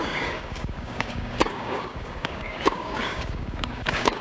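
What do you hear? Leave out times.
Tennis rally.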